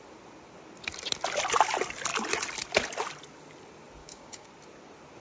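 Water splashing and sloshing for about two and a half seconds, starting about a second in, followed by a couple of faint ticks.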